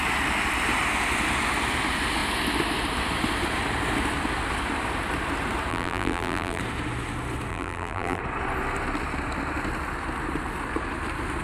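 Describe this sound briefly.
Caterpillar 140H motor grader's diesel engine running steadily as its blade pushes and spreads crushed-stone track ballast, with a continuous crunching, grinding hiss of the stones under the blade and tyres.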